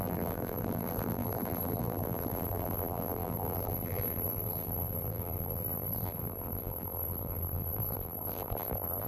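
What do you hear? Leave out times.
NJ Transit commuter train of single-level Comet coaches moving away down the track, its rumble of wheels on rail fading steadily as it recedes.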